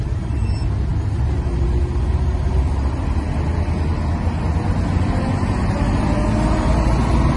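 Steady road and wind rumble of a moving car, heavy in the low end, with a faint tone that rises and falls in the second half.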